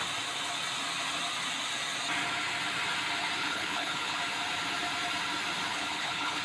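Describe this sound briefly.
Band sawmill running: a steady mechanical drone with a few steady whining tones, its sound changing abruptly a few times.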